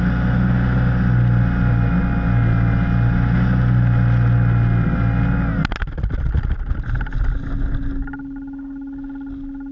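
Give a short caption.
An RC plane's motor and propeller running loud and steady from on board, dropping in pitch in steps as the throttle comes back.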